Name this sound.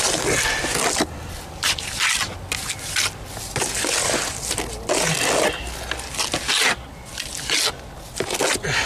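trowel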